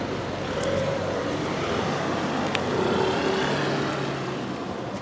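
Steady road traffic noise, with a couple of faint clicks.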